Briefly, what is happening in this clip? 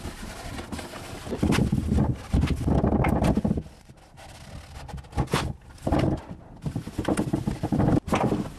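A rag wiping gel stain onto wood, cloth rubbing over the surface in uneven strokes, with some louder swipes.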